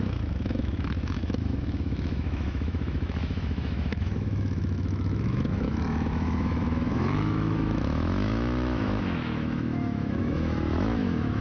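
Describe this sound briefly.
Yamaha Raptor 700R quad's single-cylinder engine running hard as it is ridden, loud and steady.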